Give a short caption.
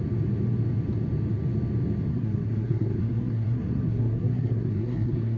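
Steady cabin noise of a Boeing 787-8 airliner in flight: a deep, even drone of engines and rushing air, with faint steady whine tones above it.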